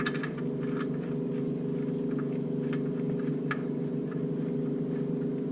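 Steady low hum with a few faint metallic clicks and taps as the oil drain plug is threaded back into the oil pan by hand.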